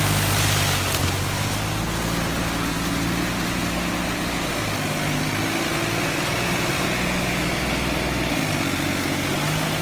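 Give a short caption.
Tractor diesel engine working under load in deep paddy mud, its pitch rising and falling as the revs change.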